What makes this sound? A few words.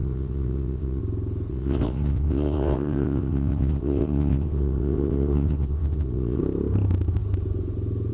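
motorcycle engine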